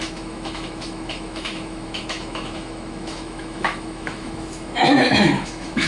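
Light clicking of typing on a computer keyboard, then a single loud cough about five seconds in, followed by a few more clicks.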